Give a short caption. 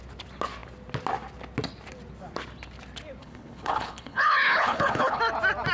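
Pickleball paddles striking a hard plastic ball and the ball bouncing on the court in a rally.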